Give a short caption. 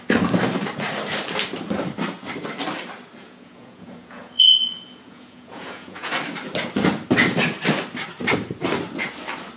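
Two stretches of scuffling and rustling close to the microphone, from movement around the phone.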